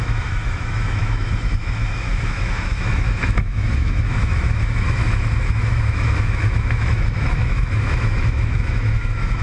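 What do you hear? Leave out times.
Yamaha motorcycle engine running at speed through a series of curves, its pitch rising and falling with the throttle, under a heavy rumble of wind on the microphone.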